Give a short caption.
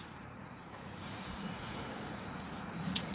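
Pencil writing on notebook paper.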